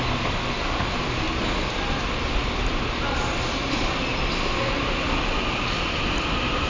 From the station platform, Through the hall, Go to the square outside the station